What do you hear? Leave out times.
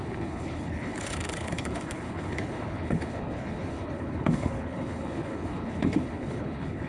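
A Tesla Supercharger charging handle being pulled from its holster and carried to a car's charge port, making a string of sharp plastic-and-metal clunks and clicks.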